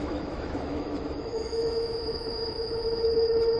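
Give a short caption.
Train running on rails with a steady rumble.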